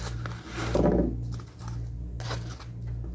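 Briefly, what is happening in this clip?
Scattered clicks, scrapes and rustles of breakfast things being handled at a table (a table knife, a spoon in a ceramic mug, a foil butter wrapper).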